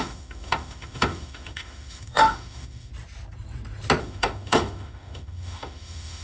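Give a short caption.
Side stand of a Honda CBR500R being swung by hand on its freshly lubricated, sticking pivot, giving several light metal clicks and clacks.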